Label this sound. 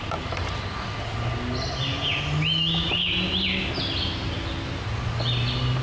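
songbirds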